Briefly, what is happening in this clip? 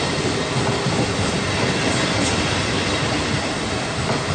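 A Trenitalia regional push-pull train of MDVC coaches, hauled by an E.464 electric locomotive, rolls past with a steady rumble of wheels on rails and scattered clicks over the rail joints, growing louder as it approaches.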